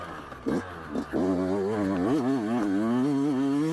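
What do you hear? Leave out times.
Yamaha YZ125X's 125 cc two-stroke single-cylinder engine under a rider on a dirt trail, its revs rising and falling with the throttle.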